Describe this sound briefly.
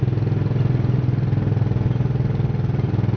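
Small gasoline engine of a Tomorrowland Indy Speedway ride car running at an even speed, heard close up from the driver's seat.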